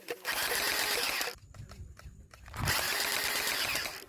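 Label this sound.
gel blaster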